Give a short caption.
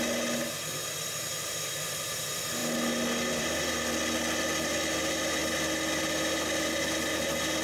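Mazak QT-Compact 200MSY CNC turning centre milling a metal workpiece with its driven end mill: steady machining and cutting noise, with hum tones that start and stop as the axes feed.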